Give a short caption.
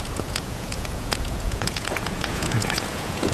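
Wood fire crackling, with irregular sharp snaps and pops.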